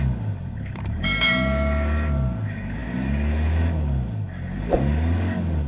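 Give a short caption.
Car engine revving up and down again and again, heard close to the open end of its rusty tailpipe.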